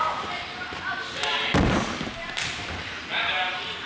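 A single heavy thud about two seconds in: a person's body landing on a padded mat after a flip. Voices talk around it.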